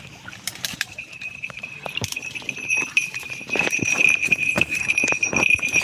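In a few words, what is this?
branches rustling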